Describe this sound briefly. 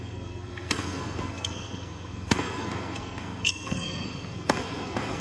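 Badminton rackets striking a shuttlecock in a rally.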